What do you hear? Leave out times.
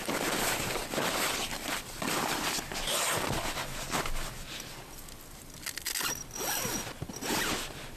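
Irregular rustling and scraping handling noises.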